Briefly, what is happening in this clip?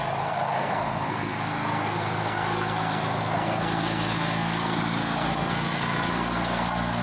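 An engine's low drone, most likely a passing motor vehicle, steady in pitch and growing gradually louder.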